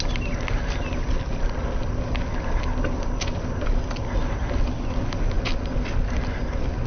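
Mountain bike rolling over cracked asphalt: a steady low rumble from the tyres and riding, with scattered sharp clicks and rattles from the bike over the bumps.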